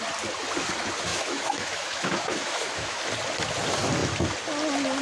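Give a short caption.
Steady rush of a mountain stream flowing over rocks.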